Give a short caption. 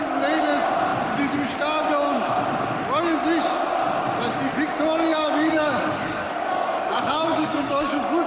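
A man's speech into a microphone, amplified over a public-address system.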